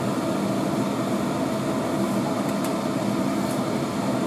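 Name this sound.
glass jar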